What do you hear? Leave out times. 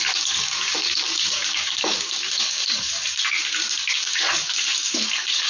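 Hash brown patties sizzling as they fry in hot oil in a nonstick pan, a steady hiss with scattered crackles and pops.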